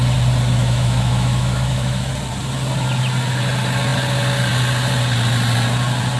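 Mini excavator's diesel engine running at a steady pitch with a deep, even hum while the machine works.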